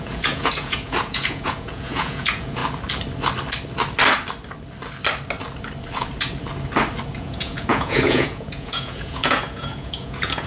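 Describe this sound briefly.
Chopsticks and a spoon clicking and scraping against ceramic bowls and plates during a meal.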